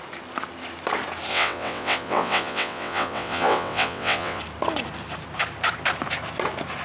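Tennis rally on a hard court: sharp racket strikes on the ball and ball bounces about every second, with quicker, lighter footsteps and shoe scuffs on the court between them.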